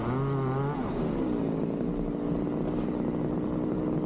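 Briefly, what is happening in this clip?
Chainsaw running at high revs with its pitch wavering as it cuts, in two long stretches. Between them a steadier, lower engine note holds.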